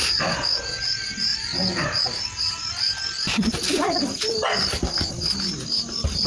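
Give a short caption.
Insects chirping in a steady, even pulse, with faint children's voices in the background.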